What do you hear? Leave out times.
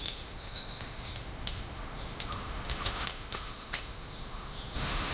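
An MSR Storm King tent being pitched: the tent fabric rustles and flaps, with scattered clicks and knocks from the tent poles, while small birds chirp now and then.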